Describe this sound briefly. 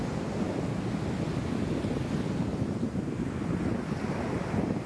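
Ocean surf breaking on a beach, a steady wash that swells and eases several times as waves come in, with wind buffeting the microphone.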